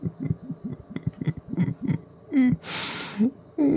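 A man chuckling softly in quick, repeated breathy laughs. About three seconds in comes a sharp hissing breath out, and a short voiced sound just before the end.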